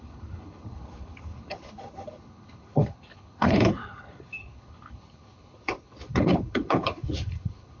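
Mazda CX-5 rear liftgate pulled down and shut: a light knock about three seconds in, then a loud slam. A few seconds later the rear passenger door is unlatched and swung open, with a cluster of clicks and thumps.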